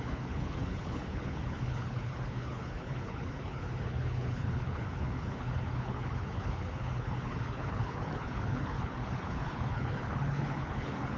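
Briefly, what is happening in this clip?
Jet engines of an Airbus A320-family airliner in a steady, loud rumbling roar as it climbs away after take-off.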